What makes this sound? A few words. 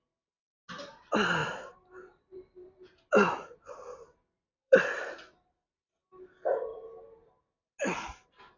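breathing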